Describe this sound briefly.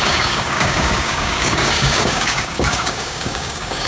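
Coconut curry sauce simmering in a frying pan on a gas hob, a steady bubbling with a few faint knocks.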